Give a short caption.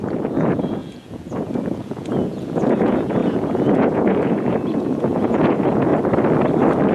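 Wind buffeting the microphone, an uneven rushing noise that swells and dips throughout.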